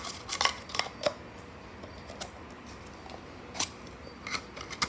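Scattered sharp plastic clicks and knocks as a toy RC car and its packaging are handled: a few near the start, a lull, then more clicks near the end.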